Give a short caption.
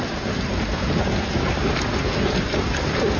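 Heavy typhoon rain pouring onto wet brick paving, a steady hiss of rain and splashing surface water.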